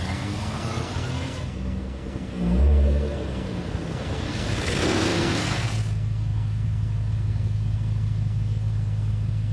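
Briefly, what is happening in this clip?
A performance car engine idling steadily and revved in short blips.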